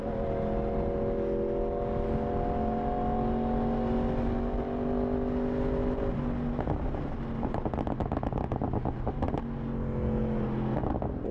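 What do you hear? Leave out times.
Yamaha R1 sport bike's inline-four engine running at highway speed, with wind rushing over the microphone.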